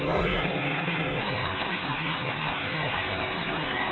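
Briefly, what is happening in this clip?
Blade 180 QX quadcopter's electric motors and propellers running, heard up close through its onboard camera: a steady low hum over a loud rushing hiss.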